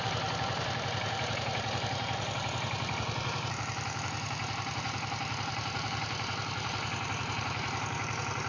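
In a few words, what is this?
power tiller engine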